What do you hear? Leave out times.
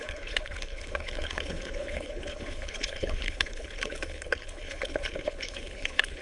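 Muffled underwater sound picked up by a submerged camera: a steady low rumble of moving water with many faint scattered clicks and crackles, and a few short gurgles.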